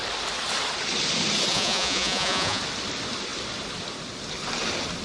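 Surf breaking and washing up a sandy beach: a steady rush that swells about two seconds in, eases off, and builds again near the end.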